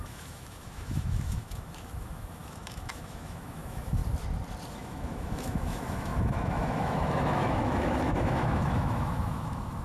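Rustling of bottle-gourd (opo) vine leaves and handling knocks as a hand reaches in and holds a gourd, over low wind rumble on the microphone. A broad rush of noise swells and fades about six and a half to nine and a half seconds in.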